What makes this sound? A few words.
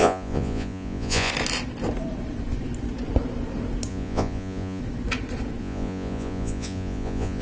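plastic bricks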